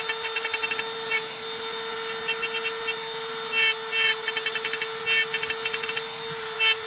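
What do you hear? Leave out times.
Handheld power engraving pen running with a steady high whine while its tip cuts lines into polished dark stone.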